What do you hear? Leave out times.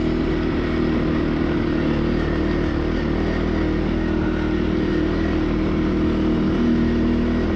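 CFMoto ATV engine running steadily under way.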